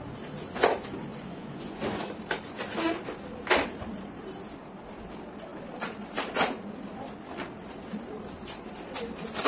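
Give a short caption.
Flat-pack cardboard box being opened by hand: irregular rustles, crackles and scrapes of the cardboard flaps, with sharp knocks scattered throughout.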